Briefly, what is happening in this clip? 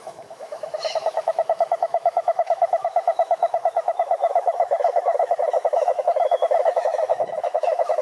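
Cururu toad calling.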